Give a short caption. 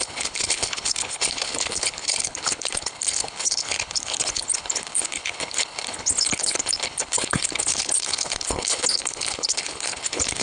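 Sped-up sound of flat-pack furniture assembly: a dense, rapid clatter of clicks and taps from panels, hardware and tools.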